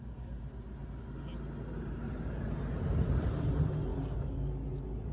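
A motor vehicle's engine running steadily, growing louder toward the middle and easing slightly near the end.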